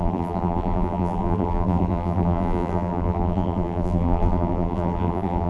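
Pune Metro train running between stations, heard from inside the coach: a steady rumble with a constant low hum.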